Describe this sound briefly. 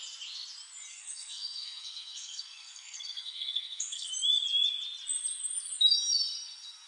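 Forest birdsong.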